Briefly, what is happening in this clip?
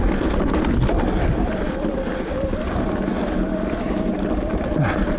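Electric mountain bike's motor whining at a steady pitch under pedalling, over wind on the microphone and the rush of tyres on the dirt trail.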